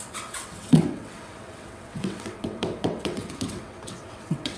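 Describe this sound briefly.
Goldendoodle puppy playing with its toys on a tile floor: scattered light taps, scuffs and thumps of paws and toys.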